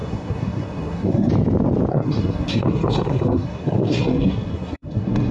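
Wind buffeting the microphone in irregular gusts over the steady noise of a construction site with machinery running, with a few short metallic clatters in the middle.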